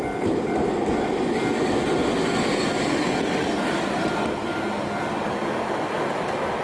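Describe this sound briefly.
Hankai Tramway Mo 501-type streetcar running over the rails with a rumble of wheels, while the level crossing's warning bell rings in a quick repeating pattern.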